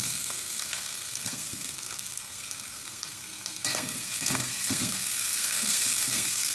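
Dried catfish, onions and freshly added tomato sizzling in hot oil in a cast-iron wok while being stirred, with scrapes and clicks of a metal spoon against the pan. There is a sharp knock about four seconds in.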